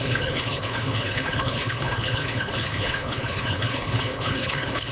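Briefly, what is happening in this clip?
Coffee beans being stirred in a ceramic pot while they roast, a steady dense rattling and scraping of beans against the pot, with a steady low hum underneath.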